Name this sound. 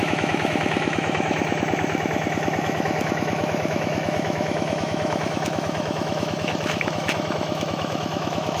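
tractor engine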